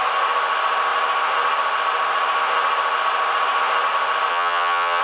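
Sound decoder of an HO-scale Athearn Genesis GP40-2L model locomotive playing its diesel prime mover held at full RPM (throttle notch 8), a steady engine sound with a steady whine, thin and tinny through the model's small speaker.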